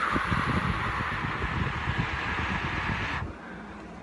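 A man making a long hiss with his mouth, imitating air leaking out of a car's flat tyres, held for about three and a half seconds before it cuts off.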